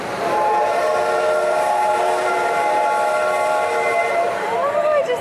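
Steam locomotive whistle blowing one long, steady chime of several notes at once for about four seconds, then stopping.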